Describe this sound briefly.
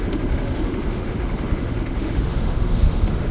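Steady low rumble of outdoor road noise.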